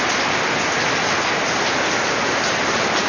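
Steady pattering of water dripping through the board gaps of wooden formwork under a concrete slab that has been wetted from above. He suspects the water is seeping through cracks in the concrete.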